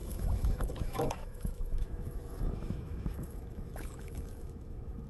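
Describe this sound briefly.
Wind buffeting the microphone and water lapping at a small fishing boat, with scattered light knocks and a faint steady hum.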